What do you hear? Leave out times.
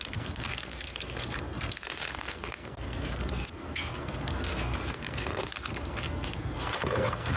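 Photocards and plastic sleeves handled close to the microphone: crinkling, rustling, tapping and scraping of plastic and card.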